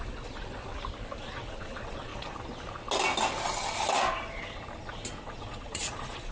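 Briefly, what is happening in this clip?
A metal pan lid clattering as it is lifted off a cooking pan and set down on another pot, ending in one loud clank. Afterwards a few light taps of a spatula stirring in the pan.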